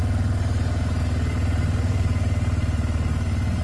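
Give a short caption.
Four-wheeler (ATV) engine idling.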